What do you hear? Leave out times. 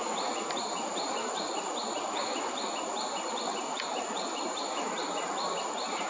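Forest ambience of insects: a steady high-pitched buzz with a rapid, evenly repeated chirping over a constant background hiss.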